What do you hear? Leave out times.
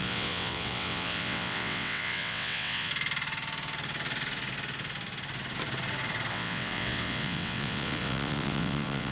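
Road traffic running steadily past, cars and motorbikes.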